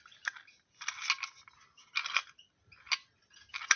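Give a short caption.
Small plastic bird drinkers clattering and clicking as they are handled and set down, in about six short bursts with pauses between.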